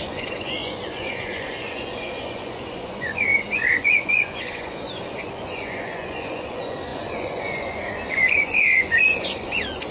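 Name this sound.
bird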